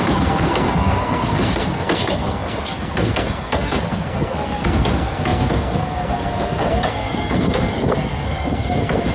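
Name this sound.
train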